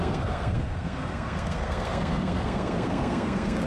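Engines and tyres of emergency vehicles, a fire engine and ambulances, driving past slowly in a convoy: a steady low rumble with road noise.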